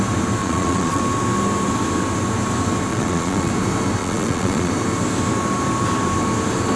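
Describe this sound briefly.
Steady hum of an electric train standing at the platform with its onboard equipment running.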